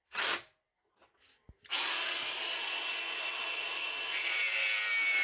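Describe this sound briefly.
Angle grinder cutting into a BMW E39 rear subframe. It starts after eight short, evenly spaced bursts of noise, first with a high whine.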